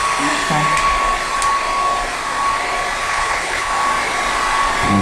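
Hand-held hair dryer blowing steadily, with a thin steady whine over its rush of air, drying a kitten after its wash.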